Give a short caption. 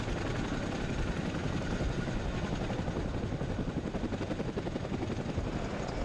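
Boeing CH-47 Chinook tandem-rotor helicopter running close by: a loud, steady, rapid chop from the rotor blades, with a steady high turbine whine over it for much of the time.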